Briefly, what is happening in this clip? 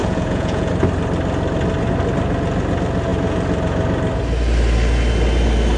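LS MT235 compact tractor engine running while it pushes snow with a wide plow blade, with a steady whine over it in the first part.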